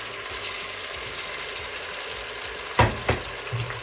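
Chopped onion sizzling in hot oil in a steel pot, a steady hiss, with two sharp knocks about three seconds in.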